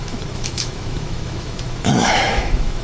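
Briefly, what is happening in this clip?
Loose plastic Lego bricks being picked up and set down by hand on a wooden tabletop: a scattered series of short, sharp clicks.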